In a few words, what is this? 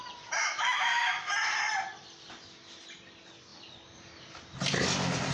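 rooster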